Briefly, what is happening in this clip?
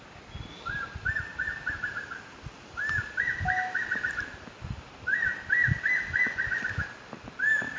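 Ornate hawk-eagle calling.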